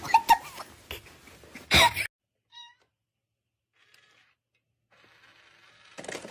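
A cat meowing amid bumps and knocks, cut off suddenly about one and a half seconds in. Near the end, a short noisy mechanical whirr with clicks from a cat coin-bank toy as its toy cat pops out of the box.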